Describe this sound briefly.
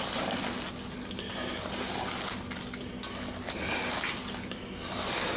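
Hands kneading and mashing ground beef with panko breadcrumbs and onions in a stainless steel bowl.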